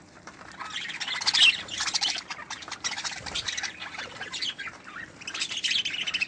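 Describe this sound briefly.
A flock of budgerigars chattering.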